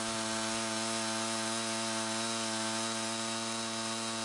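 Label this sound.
bandsaw mill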